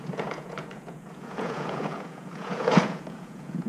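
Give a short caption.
A cardboard cereal box handled and turned onto its side.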